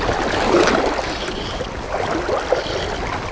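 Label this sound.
river water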